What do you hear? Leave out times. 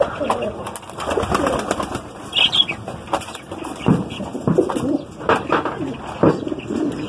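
Domestic pigeons cooing, with wings flapping as birds take off and land.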